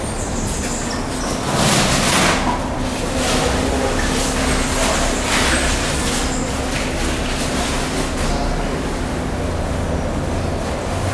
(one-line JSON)
{"title": "Cra., Medellín, Antioquia, Colombia - Baños posgrado, Universidad de Medellín", "date": "2021-09-23 13:20:00", "description": "Descripción\nSonido tónico: Baños bloque 12\nSeñal sonora: Llaves de agua, maquina de papel\nGrabado por Santiago Londoño Y Felipe San Martín", "latitude": "6.23", "longitude": "-75.61", "altitude": "1576", "timezone": "America/Bogota"}